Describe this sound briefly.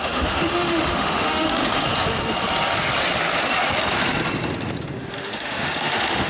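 Ride-on miniature railway train running along its track, heard from aboard: a steady noise of small wheels on the rails.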